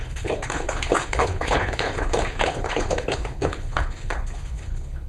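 A small audience clapping, a few people's hands at once, dying away about four seconds in.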